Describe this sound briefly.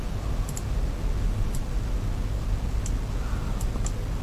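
Computer mouse clicking.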